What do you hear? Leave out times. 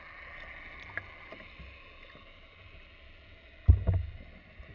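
Steady underwater noise picked up by a submerged camera.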